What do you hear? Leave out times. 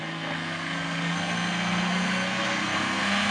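Light Pro Stock John Deere pulling tractor's turbocharged diesel engine at full throttle, dragging a weight-transfer sled. A low engine note sits under a loud exhaust and turbo roar.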